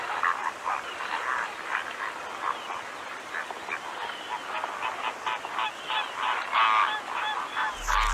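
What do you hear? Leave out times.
A toucan's short yelping calls, a few quick slurred notes at a time.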